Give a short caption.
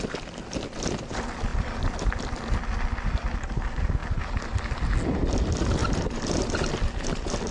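Mountain bike riding downhill on a rough dirt trail: wind rushes over the microphone and the bike rattles and knocks over bumps.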